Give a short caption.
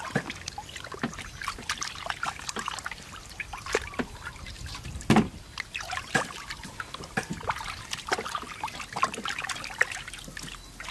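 Water splashing and trickling as chicken legs are rubbed and rinsed by hand in a metal basin.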